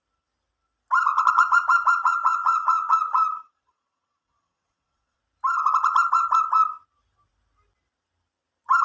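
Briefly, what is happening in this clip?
Zebra dove (perkutut) cooing in rapid pulsing phrases.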